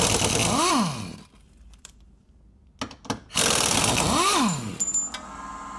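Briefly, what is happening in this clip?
Pneumatic impact wrench hammering on the 16 mm subframe bolts of a 2002 MINI Cooper: four short rattling bursts.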